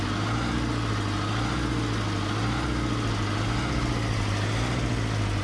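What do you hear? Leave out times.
Freshly overhauled air-cooled VMZ T-28 tractor diesel engine running steadily at idle, just after a major rebuild.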